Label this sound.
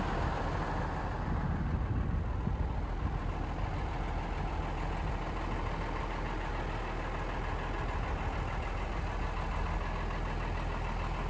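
truck engine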